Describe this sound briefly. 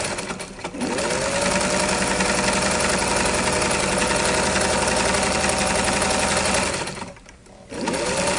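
Electric sewing machine running in long spells, stopping briefly several times and speeding back up after each stop.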